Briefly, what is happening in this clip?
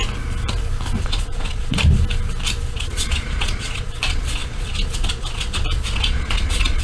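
A stack of baseball trading cards being flipped through by hand, one card after another, giving many quick papery flicks and slides.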